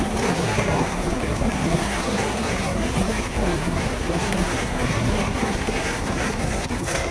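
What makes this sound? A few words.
passing train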